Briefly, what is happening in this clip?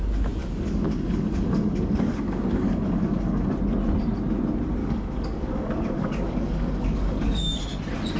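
Miniature railway train running along the track, its wheels clattering and rumbling steadily.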